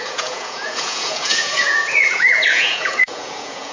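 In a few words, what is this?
animal calls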